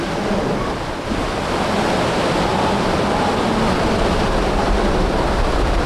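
Ocean surf breaking and washing up the sand around the concrete pilings of a pier, a steady rushing that grows louder from about four seconds in. Low wind buffeting on the microphone rumbles beneath it.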